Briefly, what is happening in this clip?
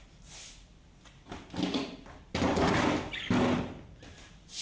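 Caged budgerigars chirping over a run of quick, regular clicks.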